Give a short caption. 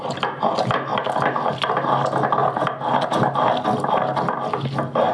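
Vinegar-soaked dried red chillies being ground by hand on a stone grinding slab (shil-nora): a steady, gritty scraping with many small clicks.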